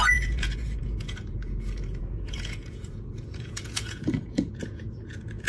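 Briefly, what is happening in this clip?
Plastic clicks and rattles of a toy train being handled: a AAA battery pushed into a battery-powered motor chassis and a plastic body shell pressed onto it.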